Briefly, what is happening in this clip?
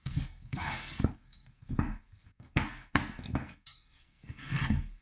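Knife sawing through a firm, dried smoked sausage on a wooden cutting board: a series of short sawing strokes, several starting with a sharp knock of the blade on the board.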